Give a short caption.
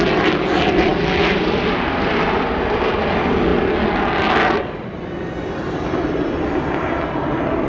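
F-4 Phantom jet making a low pass.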